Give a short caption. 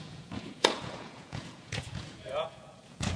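A basketball thudding against hard surfaces in a large sports hall: four loud, sudden thumps at irregular intervals.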